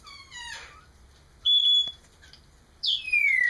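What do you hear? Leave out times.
African grey parrot whistling a string of calls: a few short sliding whistles.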